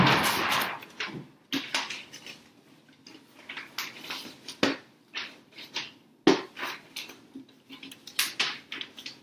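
Large sheets of chart paper on an easel being handled and shifted. The paper rustles and crinkles in a long rush near the start, then in shorter bursts with a few sharp taps.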